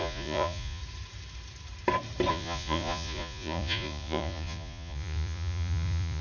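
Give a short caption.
Diced onion and minced garlic frying in oil in a clay pot, sizzling while a wooden spoon stirs them, with irregular scrapes and knocks of the spoon against the pot.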